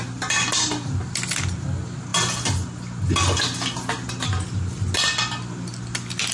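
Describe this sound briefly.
Steamed clam shells clinking against one another and the ceramic bowl as a hand sorts through the pile, in a dozen or so scattered clicks and clatters, over a low steady hum.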